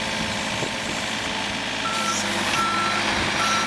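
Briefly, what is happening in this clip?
John Deere 35D mini excavator's diesel engine running under load, with scattered clanks and squeaks from the boom, bucket and tracks as the machine works.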